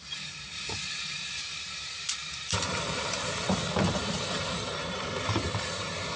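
A sharp click about two and a half seconds in, then a low steady hiss with a few light clinks and knocks of a small cooking pot being handled on a canister camp stove.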